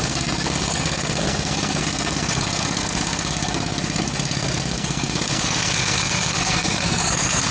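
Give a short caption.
Small electric motor of a miniature model water pump running with a steady, rapid buzz.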